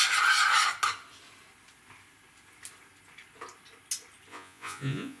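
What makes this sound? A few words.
spoon stirring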